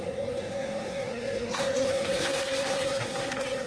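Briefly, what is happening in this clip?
JCB backhoe loader working river stones: its engine and hydraulics run with a steady whine while stones and gravel clatter in and out of the bucket.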